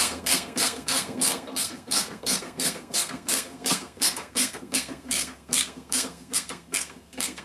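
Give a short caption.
Hand tool working at the joint between a plastic bumper cover and a car's fender: a few separate knocks.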